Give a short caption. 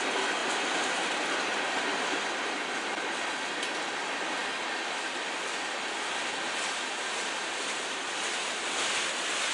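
Cars of a mixed freight train (covered hoppers, tank cars and boxcars) rolling past close by: a steady rumble and clatter of steel wheels on the rails.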